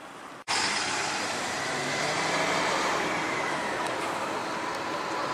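Iyotetsu Type 50 streetcar approaching the stop along street track, mixed with road traffic noise. A faint whine, typical of its nose-suspended traction motors, rises and then falls as it comes in.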